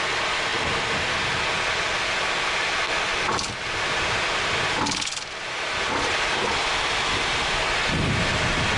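Steady cockpit hiss of a Boeing 737-800 at taxi speed, the air-conditioning airflow and idling engines blended into one even noise. Short sharp clicks come about three and a half and five seconds in.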